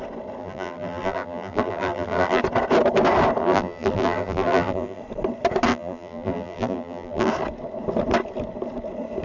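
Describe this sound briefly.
Body-worn camera scraping and rustling against the officer's uniform as he walks through grass, with irregular knocks over a steady hum.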